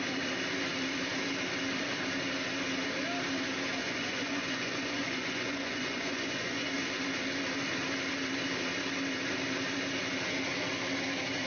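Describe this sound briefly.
DongYa Agro combined rice mill (huller and polisher in one) running steadily while milling, a constant hum with a whirring rush as white rice streams out of its chute.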